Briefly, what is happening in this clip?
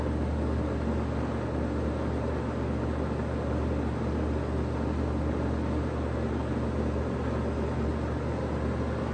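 2002 Bard 3-ton wall-mounted heat pump running in heat mode: a steady low hum from the compressor under the even air noise of its fan.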